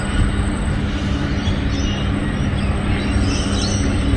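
Low steady rumble and hum of a distant container freight train approaching, with birds chirping several times over it.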